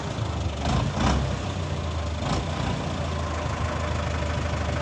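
Farm tractor's diesel engine running steadily at idle, with a couple of short knocks about a second in.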